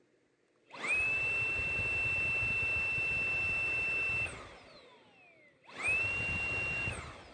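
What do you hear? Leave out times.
Xiaomi Dreame V9P cordless stick vacuum's motor running at max speed.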